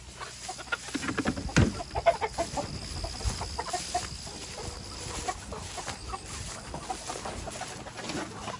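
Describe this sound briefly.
Flock of pastured chickens clucking, many short calls scattered throughout.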